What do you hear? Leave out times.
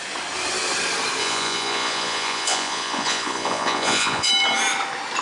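Cars driving across a railway level crossing, their tyres clunking over the rails with several sharp metallic knocks.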